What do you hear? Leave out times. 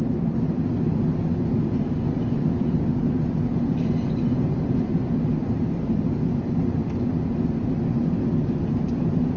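Steady cabin noise of an Airbus A380 in flight on descent: a low, even rumble of airflow and jet engines, heard from inside the passenger cabin, with a faint steady whine above it.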